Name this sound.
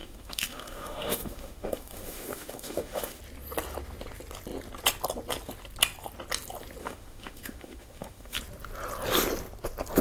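chewing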